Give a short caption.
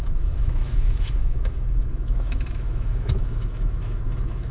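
Vehicle cabin noise while driving.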